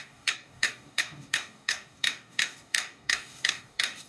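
Two mechanical pendulum metronomes ticking faintly, about three clicks a second. Some clicks come as close pairs because the two beats do not quite line up. The metronomes are coupled through a light shelf on rollers and have not yet fallen into synchrony.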